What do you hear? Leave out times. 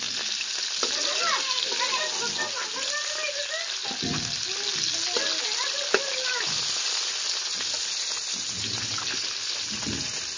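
Pieces of tilapia sizzling steadily as they fry in hot oil in a wok, with a few light taps of the turning tool against the pan.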